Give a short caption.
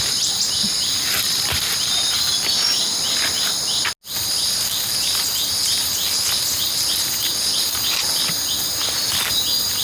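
Steady high-pitched chorus of insects such as crickets and cicadas, with scattered clicks and rustles.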